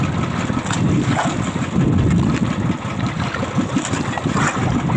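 Low, uneven rumble aboard a small fishing boat at sea, from sea wind, water and the boat's running gear. Two brief sharp clicks come through, about a second in and near the end.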